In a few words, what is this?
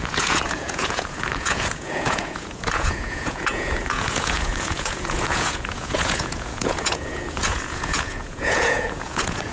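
footsteps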